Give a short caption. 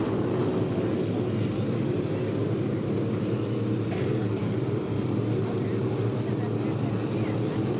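Several 350-class inboard racing hydroplanes with 350 cubic-inch V8s running at speed together, a steady engine drone that holds at an even level throughout.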